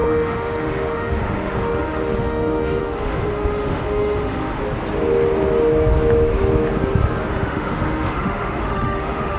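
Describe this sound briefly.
Shopping-atrium ambience.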